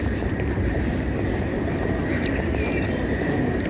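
Busy open-air square: footsteps of hard shoes on stone paving and a low murmur of voices over a steady low rumble.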